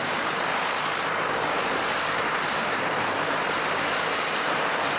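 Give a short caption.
Breguet Atlantic's twin Rolls-Royce Tyne turboprop engines running steadily while the aircraft holds on the runway.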